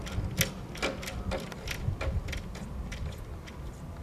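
A run of sharp mechanical clicks and clacks from a railway level-crossing barrier mechanism as the arms come to rest upright. The loudest clicks come first, then about three or four a second, fading out within about three seconds.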